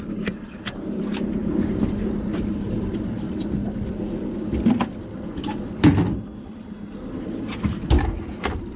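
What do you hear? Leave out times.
Wind buffeting the microphone on an open boat, a steady rushing noise with scattered knocks and clicks from fishing gear being handled against the aluminum hull. A faint steady motor hum sits underneath, clearest early on.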